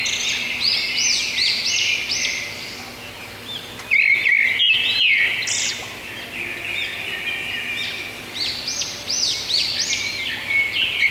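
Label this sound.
bird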